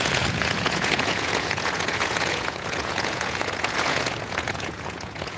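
Rain falling on a camping tent, heard from inside the tent: a dense, steady patter.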